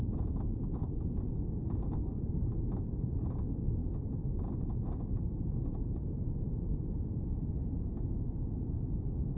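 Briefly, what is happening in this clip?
Steady cabin roar of a jet airliner descending on approach, engine and airflow noise heavy in the low end.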